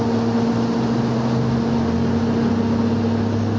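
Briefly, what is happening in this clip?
Steady mechanical hum: a strong constant tone over an even background noise.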